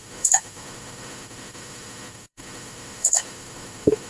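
Two faint mouse clicks, one about half a second in and the other nearly three seconds later, in near silence.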